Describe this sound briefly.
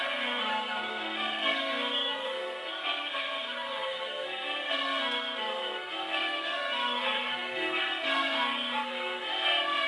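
Church bells being change-rung, heard from inside the tower below the bells.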